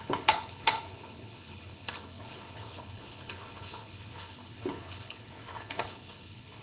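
Spatula scraping and knocking against a frying pan while chopped onion sautés in oil with a faint steady sizzle. The loudest strokes come in the first second, with lighter scrapes every second or so after.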